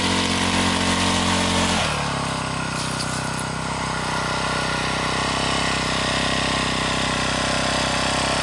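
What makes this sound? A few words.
brush cutter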